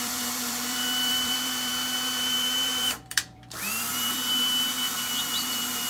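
Cordless drill driving a screw into drywall to bore a hole for a wall anchor in place of a pilot drill bit. The motor runs at a steady pitch, stops about halfway with a short click, then starts again and runs on.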